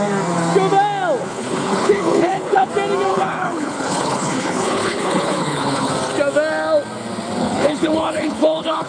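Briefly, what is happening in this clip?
Several 125cc two-stroke racing kart engines revving as the karts race past.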